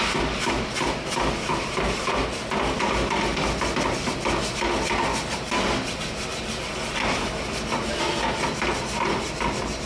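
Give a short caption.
Dishes and dish racks clattering in a commercial dish room: many quick knocks and clinks over a steady machine hum.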